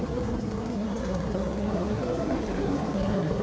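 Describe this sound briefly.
Scania V8 truck engine running continuously under load. Its pitch climbs and drops back several times, as when a truck goes up through the gears.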